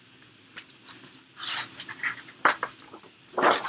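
Pages of a large hardcover picture book being handled and turned: a few faint clicks, then short soft paper rustles, the loudest near the end as the page comes over.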